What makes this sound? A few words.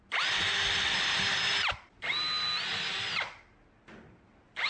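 cordless drill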